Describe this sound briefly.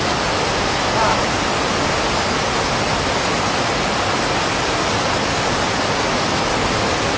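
Steady rush of fast-flowing river water churning into white foam, a constant noise that covers everything else.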